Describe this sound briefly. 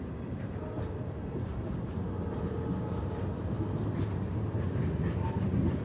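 Loaded freight cars of a slow freight train rolling along the track: a steady rumble with wheels clacking over rail joints and a few brief, faint wheel squeals.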